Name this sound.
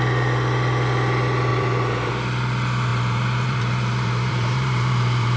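sprayer engine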